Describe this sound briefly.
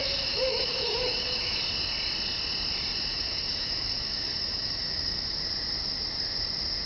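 Steady chorus of night insects calling over the woods.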